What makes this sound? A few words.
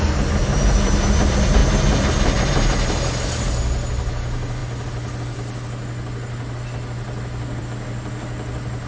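washing machine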